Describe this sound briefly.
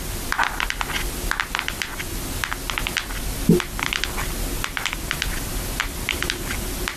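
Long acrylic nails tapping and scratching on a cardboard eyeshadow palette box: a quick, continuous run of small clicks.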